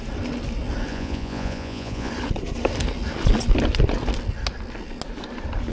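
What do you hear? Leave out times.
Mountain bike rolling over a leaf-covered dirt trail: tyre noise and rattling knocks from the bike over roots and rocks.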